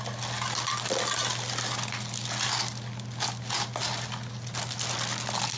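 A clear plastic bag crinkling and rustling while hollow plastic toy fruit and food are pulled and tipped out of it. The toys clatter with many quick clicks and knocks against each other and the wooden floor.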